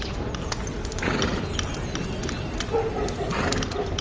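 Layered medieval soundscape in which a horse's hooves clip-clop among scattered sharp knocks and clicks, over a steady low background.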